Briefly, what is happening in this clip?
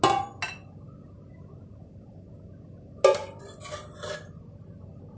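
A metal ladle clinking against the rims of glass and stainless bowls while ladling liquid agar jelly.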